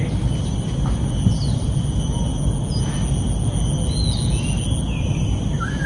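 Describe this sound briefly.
Outdoor ambience of insects and birds: insects keep up several steady high-pitched drones.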